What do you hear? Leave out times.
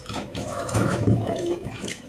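A person eating rice and curry by hand: fingers mixing rice on a plate, with chewing and mouth sounds coming as irregular soft clicks and smacks.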